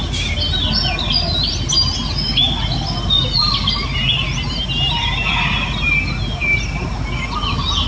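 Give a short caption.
A dawn chorus of many birds chirping and trilling at once, with some lower calls among them, over a steady low rumble.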